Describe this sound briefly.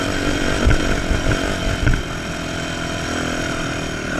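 Dirt bike engine running under way, its pitch rising and falling as the throttle is worked.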